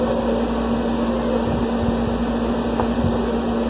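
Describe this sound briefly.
A few short rising calls, like a cat's meows, over a steady low hum, with faint clicks and taps in between.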